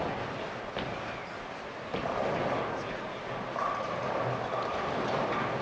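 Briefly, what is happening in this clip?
Bowling alley ambience: a steady rumble of balls rolling on the lanes and pins clattering faintly across many lanes, under a murmur of the crowd.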